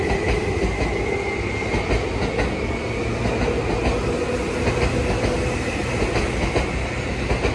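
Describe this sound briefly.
Seibu New 2000 series electric train accelerating away from a station. The traction-motor whine rises steadily in pitch, with wheels clicking over rail joints.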